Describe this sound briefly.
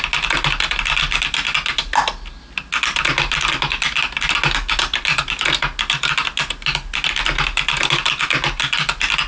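Fast continuous typing on a mechanical keyboard with lubed Zealios V2 62g tactile switches, in an aluminium KBDfans Tofu 60% case with an aluminium plate and GMK keycaps. It is a dense run of keystroke clacks, broken by a few brief pauses.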